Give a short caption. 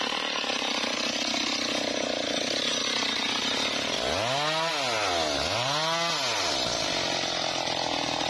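Petrol two-stroke chainsaw running at high speed.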